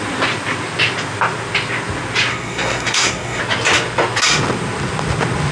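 Kitchen clatter: irregular light clicks and knocks of things being handled and set down, with two sharp, louder knocks a little past the middle, about a second apart.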